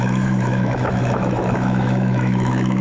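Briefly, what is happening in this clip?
1949 Massey-Harris 22 tractor's four-cylinder engine running under load while being driven and shifted up toward third gear.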